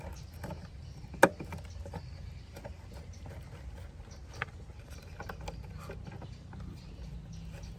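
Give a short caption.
A hand screwdriver scrapes and clicks faintly against the rusted terminal screws of a car amplifier.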